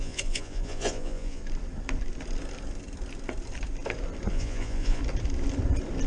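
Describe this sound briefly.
Trek Marlin 5 mountain bike riding fast down a dirt trail: steady tyre and wind noise, with scattered clicks and rattles from the bike over bumps.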